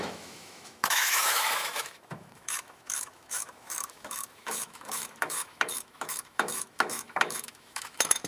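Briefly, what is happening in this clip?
A machine runs loudly and steadily.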